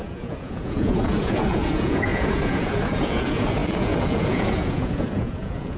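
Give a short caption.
Vespa GTS scooter riding along, its engine and wind noise steady.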